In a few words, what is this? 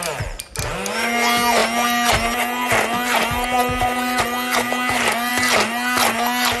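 immersion blender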